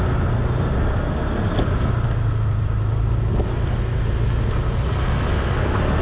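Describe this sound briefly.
Scooter engine running under way with a steady low rumble, its note rising and falling with the throttle.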